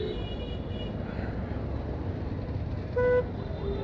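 A vehicle horn gives one short, loud toot a little after three seconds in, over the steady engine and road rumble of a Honda CB Hornet 160R motorcycle riding along.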